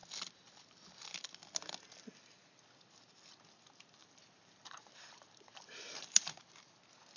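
A dog biting and tugging at peeling Plasti Dip rubber coating on a car: scattered soft crinkling and tearing sounds with chewing, and one sharp click about six seconds in.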